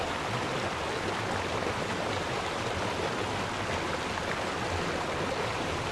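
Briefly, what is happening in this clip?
River water rushing steadily over rocks, a loud even flow with no breaks.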